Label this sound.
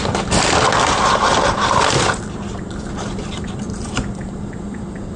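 paper bag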